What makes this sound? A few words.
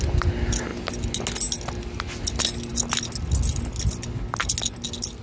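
metal jingle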